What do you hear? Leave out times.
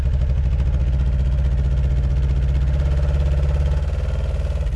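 Can-Am ATV engine revving up and held at steady high revs while it strains to drag a V8 engine block on a chain, its CVT drive belt slipping under the load.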